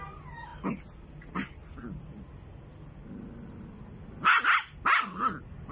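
Dog barking at a cat in play: two short barks about a second in, then a quick run of several louder barks near the end.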